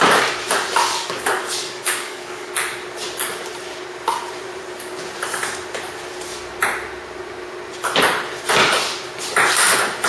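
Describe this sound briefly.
Table tennis rally.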